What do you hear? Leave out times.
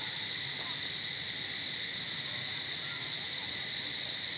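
A steady, high-pitched chorus of insects buzzing without a break.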